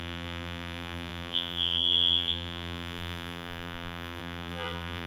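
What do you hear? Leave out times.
Steady outdoor background noise, with two high-pitched buzzing tones.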